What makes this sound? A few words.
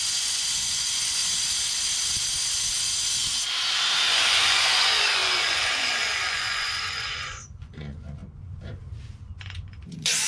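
rotary tool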